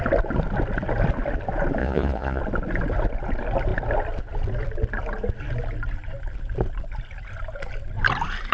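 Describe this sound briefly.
Underwater sound of a swimming pool heard through a submerged camera: muffled churning and gurgling of water and bubbles as a swimmer kicks with fins, with a steady tone underneath.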